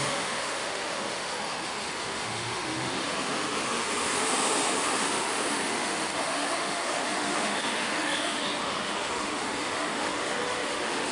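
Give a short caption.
Ambulance pneumatic siren sounding loud, steady horn tones over traffic.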